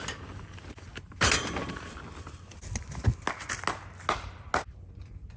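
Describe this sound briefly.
Tarp cover of a portable car tent rustling as it is pulled over the steel tube frame.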